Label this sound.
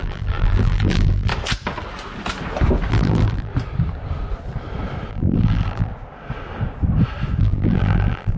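rifle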